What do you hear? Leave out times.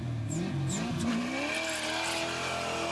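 Fox-body Ford Mustang's 5.0 V8 rumbling at idle.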